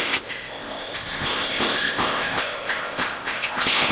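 Woodworking saw cutting wood, a loud screech with a steady high whine lasting about a second and a half, with wooden knocks and clatter before and after it.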